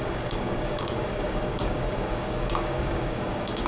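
Computer mouse button clicks, several short sharp clicks at irregular intervals, over a faint steady hum.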